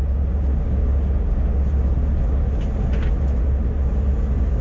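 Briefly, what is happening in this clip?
Steady low drone inside the cabin of an Airbus A380 on the ground before takeoff, with a few faint clicks.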